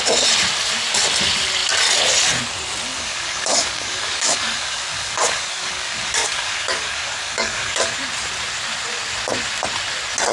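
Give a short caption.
Cabbage, onion and pork sizzling in a steel wok while a metal spatula stirs and tosses them, with sharp clicks and scrapes of the spatula against the wok.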